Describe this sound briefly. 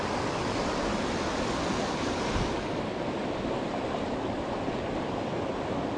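River current rushing over rocks and boulders, a steady, even rush of flowing water.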